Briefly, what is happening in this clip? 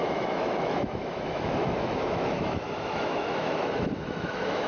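Hankyu Kyoto Line electric train pulling out of the station, its cars rolling past close by with steady wheel-on-rail rumble and occasional knocks.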